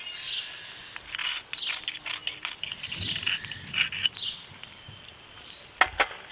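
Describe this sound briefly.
Small birds chirping repeatedly in short high calls, with a spoon scraping and clinking against a small bowl as sauce is scraped out.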